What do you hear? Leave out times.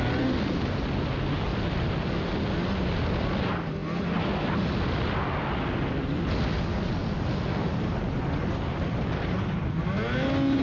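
Polaris Switchback Assault snowmobile's two-stroke engine running steadily while the sled is ridden along a packed trail.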